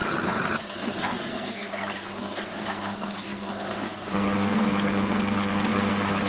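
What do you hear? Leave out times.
Sink garbage disposal running and grinding apple peels and cores: a steady motor hum under a dense grinding noise that shifts as the load changes.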